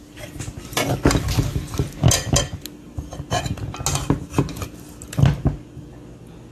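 A metal spoon scraping and clinking against a pot as pieces of curry chicken are scooped out onto a plate, over about five seconds, with two louder knocks about two and five seconds in.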